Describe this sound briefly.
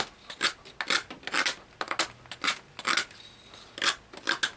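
Stainless-steel blade of a Coast DX340 folding knife whittling a wooden stick.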